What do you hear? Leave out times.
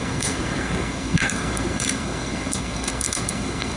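Scattered faint small clicks of metal tweezers picking pin springs out of the chambers of a brass mortise lock cylinder.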